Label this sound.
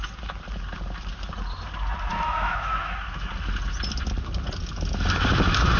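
tire squeal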